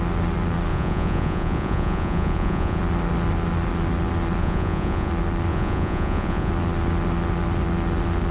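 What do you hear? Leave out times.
Quicksilver Sport 2S ultralight aircraft's engine and propeller running at a steady, unchanging speed, a loud even hum of many tones over a low rumble.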